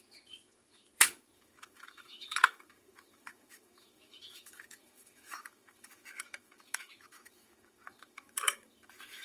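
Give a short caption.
Plastic parts of a Maytag washing-machine timer being handled and fitted together: scattered light clicks and knocks.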